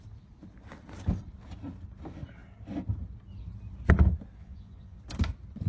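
Storage hatch lids and a hinged seat on a Walker Bay rigid inflatable boat being shut as gear is stowed: a few separate knocks and thumps, the loudest about four seconds in.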